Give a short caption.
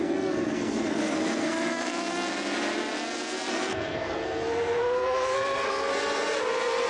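Several racing motorcycle engines at high revs, overlapping, their pitches rising and falling as the bikes accelerate and shift through the corners.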